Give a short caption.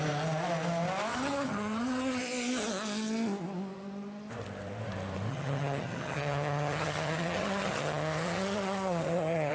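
Rally car engines revving hard, pitch climbing and dropping repeatedly through gear changes and braking.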